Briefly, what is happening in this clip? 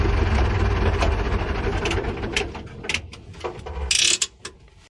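Zetor 4011 tractor's four-cylinder diesel engine running steadily.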